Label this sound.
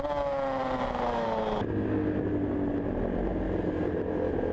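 motorcycle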